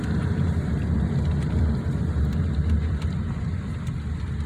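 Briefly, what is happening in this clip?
Road and engine noise of a moving car heard from inside the cabin.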